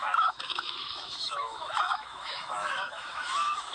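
A man's high-pitched, uncontrollable laughter: wavering squeals broken by gasps.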